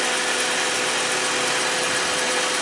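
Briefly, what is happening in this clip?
Mercedes-Benz W210 E320's M112 V6 engine idling steadily under the open hood, warming up after a cold start.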